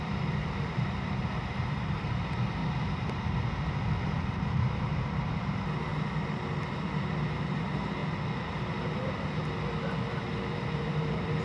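Airliner cabin noise while taxiing, with the jet engines at low thrust: a steady low rumble with a thin, constant whine above it.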